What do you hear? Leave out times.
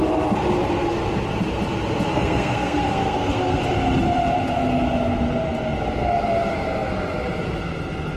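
Keikyu 1000 series electric train's IGBT-VVVF inverter and traction motors whining under braking. Several tones fall steadily in pitch as the train slows.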